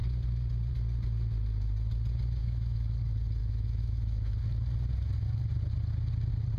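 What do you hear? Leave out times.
Dodge Power Wagon's engine running at low speed as the truck crawls through mud, its pitch rising and falling with the throttle.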